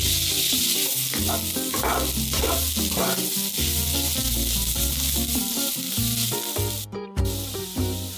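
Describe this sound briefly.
Diced dried radish sizzling in hot oil in a wok, stirred with a wooden spatula that scrapes and knocks against the pan now and then; the hiss is the radish's soaked-in water frying off.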